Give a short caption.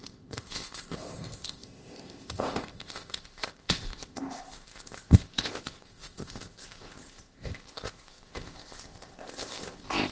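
Plastic shrink-wrap being torn open and peeled off a large boxed CD set.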